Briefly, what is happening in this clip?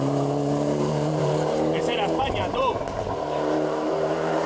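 Rally car engine revving hard through its gears along the stage, the pitch rising and falling again and again as it accelerates and brakes between corners.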